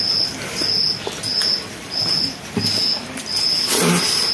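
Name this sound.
cricket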